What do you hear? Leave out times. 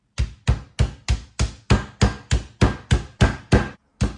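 Plastic zip-lock food bag crinkling and rustling as raw lamb pieces are put in and pressed flat by hand.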